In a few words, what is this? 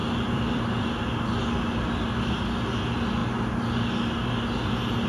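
machine hum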